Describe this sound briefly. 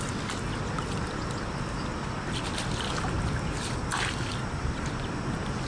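Oar strokes of a small rowed boat.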